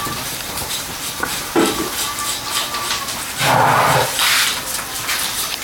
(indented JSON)
{
  "title": "Mapia- Amazonas, Brazilië - women singing while handling the chakruna leaves",
  "date": "1996-07-07 08:24:00",
  "description": "Ayahuasca is made of two main ingredients: the DMT containing vine Banesteriopsis caapi and the leaves of the chakruna - Psychotria viridis. The men prepare the vines, while the women of the church prepare the leaves. In this recording we can hear the women singing in distance while we, the men, are scraping the vine.(men and women are seperated during preparing and drinking the brew.)",
  "latitude": "-8.46",
  "longitude": "-67.44",
  "altitude": "103",
  "timezone": "America/Manaus"
}